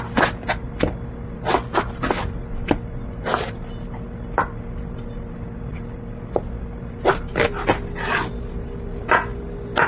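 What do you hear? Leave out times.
Kitchen knife dicing eggplant on a wooden cutting board: sharp knocks of the blade against the board in uneven runs.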